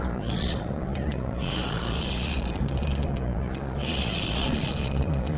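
Spinning reel being cranked to wind in line against a hooked fish: a faint, steady gear whirr with scattered small clicks.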